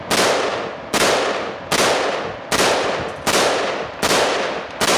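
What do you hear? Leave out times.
10.5-inch AR-15 pistol firing 62-grain green-tip 5.56 in steady semi-automatic fire.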